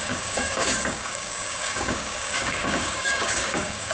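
Pieces of raw beef sizzling in hot oil in a metal pot while a metal spoon stirs them, scraping against the pot several times. The meat is being seared in the onion and spice masala until it changes colour.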